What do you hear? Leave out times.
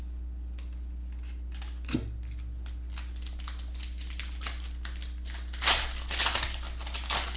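Foil trading-card packs being torn open and crinkled in the hands, with cards handled, in scattered rustles and small clicks.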